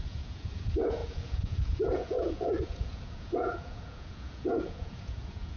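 An animal barking six times in short, separate barks: one, then a quick run of three, then two more spaced about a second apart.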